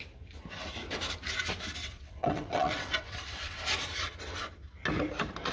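Gloved hands handling wooden boards: irregular scraping with a sharp knock about two and a half seconds in and more clatter near the end.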